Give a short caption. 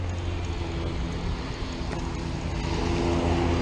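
Mountain bike rolling along dirt singletrack, heard from a chest-mounted camera: steady wind buffeting and tyre rumble with a few sharp rattles from the bike.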